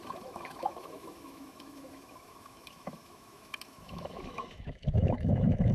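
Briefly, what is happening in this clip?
Scuba diver breathing through a regulator underwater.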